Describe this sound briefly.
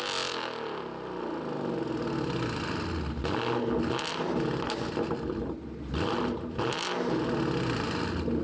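2019 Ford Mustang GT's 5.0 L V8 revved in place through a Roush axle-back exhaust.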